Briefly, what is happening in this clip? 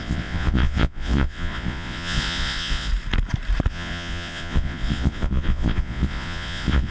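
Wind buffeting an action camera's microphone during a ski run downhill, a heavy irregular rumble, with the hiss and scrape of skis on groomed snow rising and falling in uneven swells.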